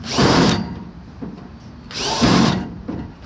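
Electric drill run in three short bursts against the car body's sheet steel, each burst rising and falling in pitch. The drill is working at an angle, so the bit keeps walking off the spot.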